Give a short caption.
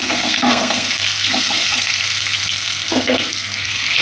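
Sliced onions sizzling in hot mustard oil in a nonstick kadai.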